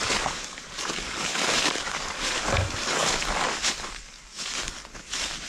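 Footsteps with rustling and crunching, someone walking over forest ground at an uneven pace.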